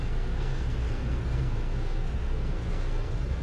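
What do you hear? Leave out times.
Steady low rumble of a transit bus's engine and road noise heard from inside the cabin, with a couple of faint clicks or rattles.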